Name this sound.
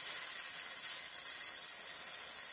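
welder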